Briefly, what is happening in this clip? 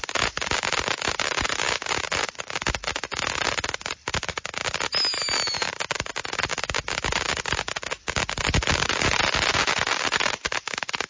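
Ground fountain firework spraying sparks with a dense, fast crackle.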